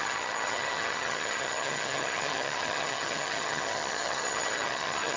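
Dibea D008Pro cordless stick vacuum's brushless motor running steadily at its boost setting: a constant rush of air with a steady high whine over it.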